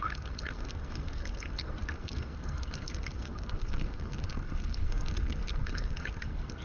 Utena, Lithuania, evening at pipe
6 December 2015